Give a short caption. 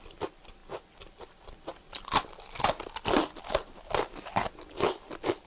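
Close-miked biting, crunching and chewing of Utz Honey Wheat braided pretzel twists.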